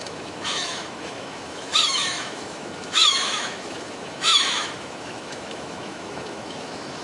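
A crow cawing four times, about a second and a quarter apart; the first caw is fainter than the other three.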